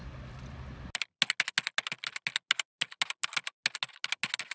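Steady outdoor background noise for about a second. It cuts off suddenly into rapid crisp clicks and crunches, several a second with dead silence between them: footsteps on a gravel footpath.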